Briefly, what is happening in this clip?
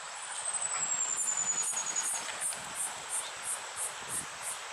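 Jungle insects calling: a steady high whine throughout.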